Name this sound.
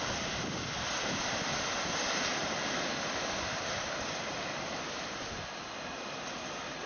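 ocean surf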